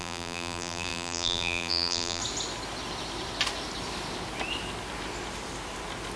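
A small songbird singing a short phrase of high whistled notes about half a second in, with a single short rising chirp a few seconds later. Steady outdoor background hiss throughout, and one sharp tick near the middle.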